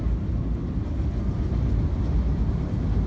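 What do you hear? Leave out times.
Steady low rumble of a river ferry's engine as the boat moves out across the river.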